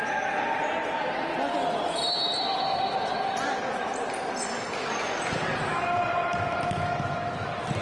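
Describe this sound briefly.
A futsal ball being kicked and bouncing on the wooden court of a large, echoing sports hall, with players' voices calling during play.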